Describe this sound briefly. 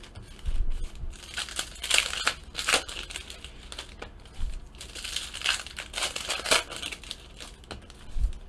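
Foil wrapper of a trading-card pack crinkling and tearing as it is opened by hand, in irregular bursts.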